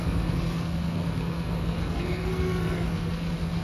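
Heavy truck's diesel engine running steadily as a low-loader moves off slowly, a constant low hum. A faint short tone sounds about two seconds in.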